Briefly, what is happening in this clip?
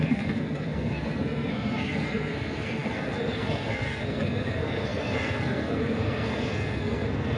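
Double-stack intermodal freight train passing close by: a loud, steady rolling of steel wheels on rail, with wheel squeal and clickety-clack over the rail joints.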